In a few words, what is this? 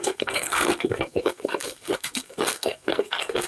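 chewing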